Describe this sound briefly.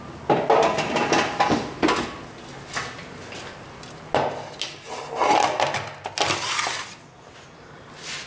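Kitchen containers and packets being handled on a counter: irregular knocks, clatter and rustling in several short bursts.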